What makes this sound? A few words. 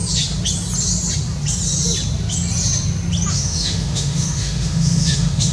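animal call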